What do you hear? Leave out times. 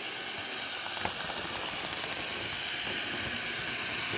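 Roco H0-scale TEE RAm model diesel railcar running past, its ESU sound decoder playing diesel engine sound through the onboard speaker, with a few sharp clicks from the wheels on the track.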